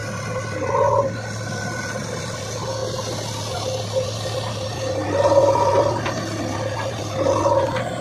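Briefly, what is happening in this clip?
JCB 3DX backhoe loader's diesel engine running steadily while the machine works.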